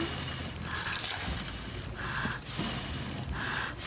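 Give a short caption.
Someone blowing through a metal tube onto a smouldering wood fire to rekindle it.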